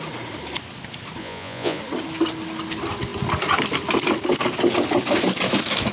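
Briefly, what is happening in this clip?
Dogs moving about.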